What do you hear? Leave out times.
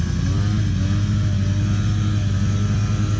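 An ATV engine revving.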